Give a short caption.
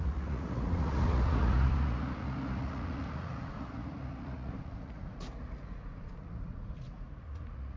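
Street traffic: two cars pass one after the other.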